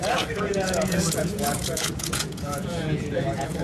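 Voices talking in a busy room, under the rustle and crinkle of a foil booster pack being torn open and trading cards being handled, with a few sharp clicks.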